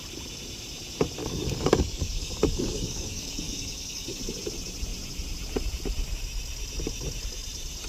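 Scattered knocks and rustles of a fish being handled in a kayak, the strongest about one and a half and two and a half seconds in, over a steady high buzz of swamp insects.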